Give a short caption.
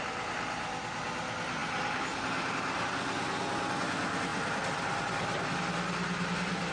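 Fire engine's diesel engine running as the truck pulls away close by. After a sudden cut it gives way to a quieter, steady engine hum.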